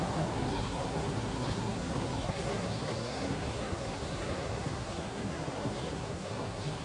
Rue de l'Avenir, Molenbeek-Saint-Jean, Belgique - Après l'école
Avec mon Zoom H8
Brussel-Hoofdstad - Bruxelles-Capitale, Région de Bruxelles-Capitale - Brussels Hoofdstedelijk Gewest, België / Belgique / Belgien, 4 July, 12:45